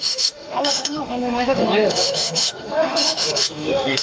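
A butcher's cleaver being honed on a sharpening steel: short rasping strokes of metal on metal, coming in several separate runs.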